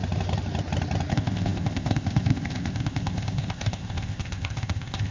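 Harley-Davidson Sportster 1200's V-twin idling steadily through a stage 1 setup: Vance & Hines Short Shots exhaust, Screamin' Eagle air filter and Fuel Pak remap. It is a deep, even Harley rumble.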